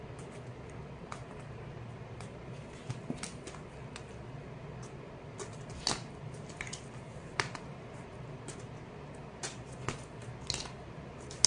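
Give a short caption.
Scattered light clicks and taps from kittens playing with a wand toy on a woven floor mat, over a faint steady low hum.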